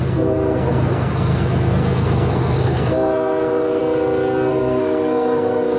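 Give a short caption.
Norfolk Southern freight train's diesel locomotive sounding its air horn for a grade crossing.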